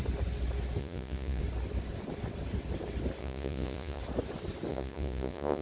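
Wind buffeting the microphone on the deck of a moving passenger ferry, over a steady low rumble of the boat under way and water rushing past.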